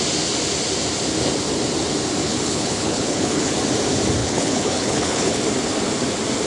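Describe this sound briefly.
Ocean surf breaking and washing over rocks.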